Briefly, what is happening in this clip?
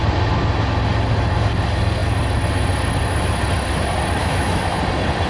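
Freight train passing.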